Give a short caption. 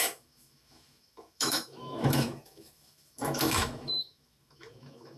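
Irregular sharp knocks, clacks and clicks, some with a short ring, from handling a badminton racket and stringing-machine parts as stringing work begins, over a faint steady hiss.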